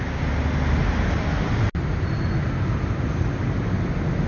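City street traffic noise: a steady rumble of passing road vehicles. It drops out for an instant about two seconds in.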